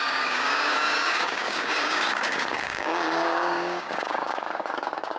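Mitsubishi Lancer Evolution rally car with a turbocharged four-cylinder engine, running hard past on a lane. The engine note drops with a loud crack about two and a half seconds in, then a rapid popping, crackling rattle follows as the car pulls away.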